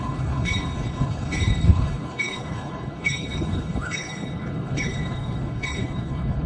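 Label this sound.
diesel locomotive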